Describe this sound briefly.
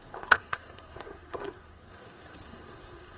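A car tire slowly rolling over small objects and crushing them: scattered sharp cracks and snaps.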